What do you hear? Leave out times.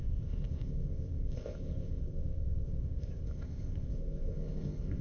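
Steady low rumble of wind and river water around a small fishing boat, with a few short splashes and knocks as a hooked blue catfish thrashes at the surface beside the hull.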